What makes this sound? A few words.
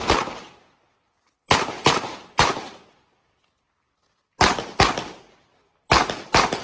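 handgun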